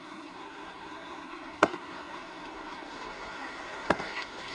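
Two short sharp clicks about two seconds apart as a model railroad turnout is thrown from the computer panel, over a steady faint hum.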